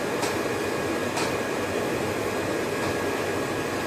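Steady background hiss with two faint light clicks, about half a second and one and a half seconds in, as .177 pellets are pressed into the chambers of an eight-shot rotary pellet magazine.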